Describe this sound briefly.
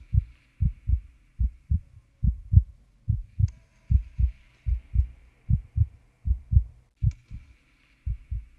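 A heartbeat on the soundtrack: steady, regular lub-dub double thumps, low and dull.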